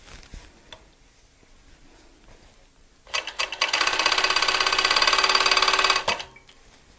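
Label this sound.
overlocker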